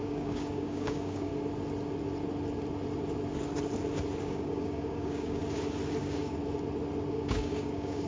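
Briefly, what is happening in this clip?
Vehicle engine running at a steady, unchanging pitch, with scattered clicks and knocks over it.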